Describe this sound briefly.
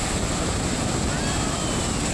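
Sea surf breaking and washing up a sandy shore, a steady rush of waves, with wind buffeting the microphone.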